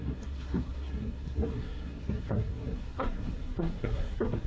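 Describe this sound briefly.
Water rushing over a small dam's overflow, a steady rush of white water over rocks.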